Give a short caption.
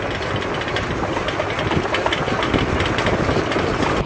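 A pickup truck's engine and tyres coming closer, growing louder.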